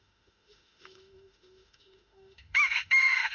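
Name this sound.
rooster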